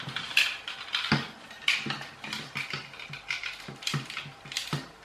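Light plastic clicks and rattles from a toy air-engine racer car and its hand pump being handled: a steady run of short clicks, roughly two a second.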